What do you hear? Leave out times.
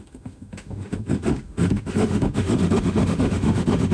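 Hand drywall jab saw cutting through drywall, a fast back-and-forth rasping of the blade.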